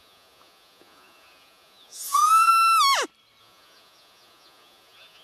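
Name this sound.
game call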